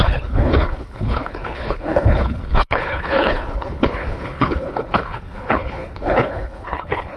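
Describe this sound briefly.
Footsteps crunching on a dry dirt-and-gravel trail at a steady walking pace as the hiker climbs uphill.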